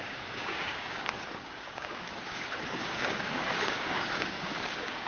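Surf breaking and washing over rocks at low tide, the rush of water growing louder about halfway through, with wind on the microphone.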